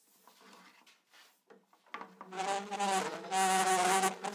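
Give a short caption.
Yellow-jacketed CSST gas tubing being pulled off its spool, which turns on a length of pipe.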